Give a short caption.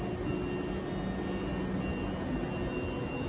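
Steady hum and whir of the Hankyu Kyo-train Garaku electric train standing at the platform with its onboard equipment running, a low held tone under an even rushing noise.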